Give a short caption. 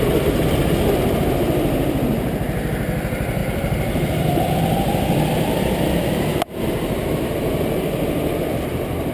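Go-kart engines running.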